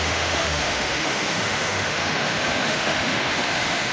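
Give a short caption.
Muddy floodwater of a mudflow rushing across a road, a steady loud wash of water noise.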